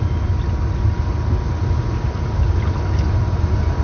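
Water pouring in a steady stream from a plastic jug of distilled water into a hydroponic nutrient reservoir, with a low steady rumble underneath.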